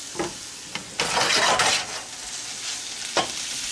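Drained, browned ground beef sizzling in a hot stainless steel pan as it is tipped back in from a colander, with a louder burst of sizzling about a second in that settles to a steady sizzle. A few sharp knocks against the pan.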